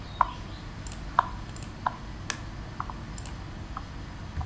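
Computer mouse clicking: a string of short single clicks at irregular intervals as a file is opened.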